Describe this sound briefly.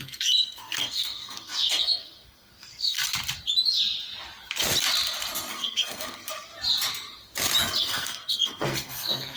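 Caged canaries chirping in short repeated calls, with wings fluttering and sharp little knocks as they hop about the perches and wire.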